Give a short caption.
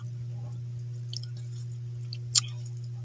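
Close-up chewing and mouth sounds of a person eating rice with fish and greens by hand, with irregular sharp clicks scattered through, over a steady low hum.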